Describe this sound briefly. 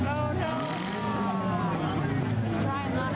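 Several demolition derby cars' engines revving up and dropping back again and again, with repeated short crashes of cars hitting each other.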